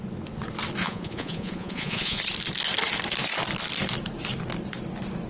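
Foil wrapper of a 2007 Upper Deck SP Legendary Cuts baseball card pack crinkling and tearing as it is ripped open by hand. It starts about half a second in, is loudest in the middle, and dies down to a few scattered crackles.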